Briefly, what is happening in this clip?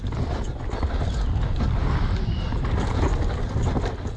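Downhill mountain bike ridden fast over a dry, rooty dirt trail: a steady rush of tyre and wind noise with constant knocks and rattles from the bike as it hits roots and bumps.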